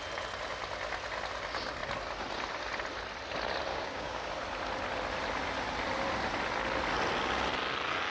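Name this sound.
vehicle engine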